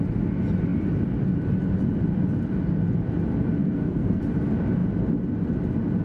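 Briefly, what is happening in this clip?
Cabin running noise of a 200 series Shinkansen car at speed: a steady low rumble with a faint constant whine above it.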